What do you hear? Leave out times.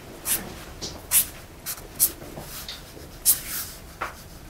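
Felt-tip marker drawing lines on paper: a series of about ten short, faint scratchy strokes.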